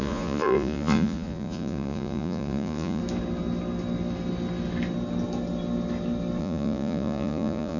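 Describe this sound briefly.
A steady low hum made of several held tones.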